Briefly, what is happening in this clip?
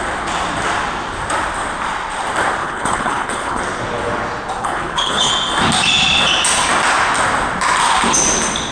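Table tennis balls clicking off paddles and tables in irregular runs of sharp knocks from play at this and neighbouring tables, some with a short high ring.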